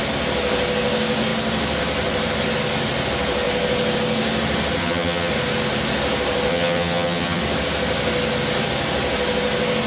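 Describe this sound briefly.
End mill in a Kitamura Mycenter-4XiF vertical machining center high-feed milling a pocket in SKD11 tool steel hardened to HRC55: a steady hiss over a constant mid-pitched tone.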